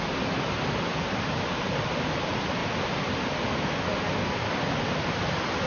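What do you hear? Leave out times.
Steady rushing of a tiered waterfall and its cascades into pools, an even wash of falling water.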